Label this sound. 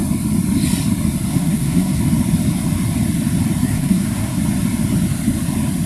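room tone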